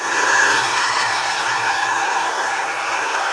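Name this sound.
motorcycle engine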